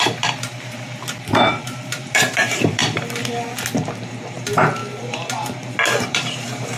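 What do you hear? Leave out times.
A serving spoon clinking and knocking against a metal pot and a plate as boiled corn cobs are scooped out of the water, a dozen or so irregular sharp clinks.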